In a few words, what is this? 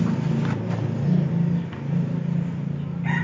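rooster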